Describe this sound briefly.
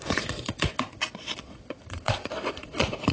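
Scissors snipping through thin cardboard in a run of separate sharp cuts, with the cardboard rustling as it is handled.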